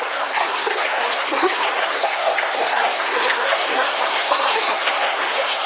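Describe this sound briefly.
Gentle forest stream flowing steadily: an even rush of running water with small irregular splashes and gurgles.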